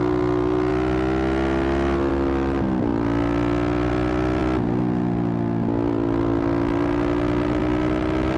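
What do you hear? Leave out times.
Yamaha MT-15's single-cylinder four-stroke engine running through an aftermarket Akrapovic exhaust while ridden at speed, a loud exhaust note whose pitch rises and falls several times as the throttle is opened and rolled off.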